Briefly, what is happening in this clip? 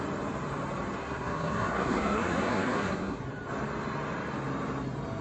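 Large Caterpillar pneumatic-tyre forklift's engine running steadily as the truck drives and turns.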